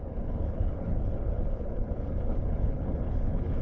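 Hero Xpulse 200 single-cylinder motorcycle riding along at about 35 km/h, a steady loud rush of engine and wind noise on the action camera's microphone.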